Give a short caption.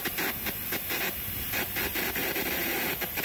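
Air carbon arc gouging on structural steel. The compressed-air jet hisses steadily through the torch while the carbon electrode's arc crackles and pops as it gouges out the weld seam so the column connection can be removed.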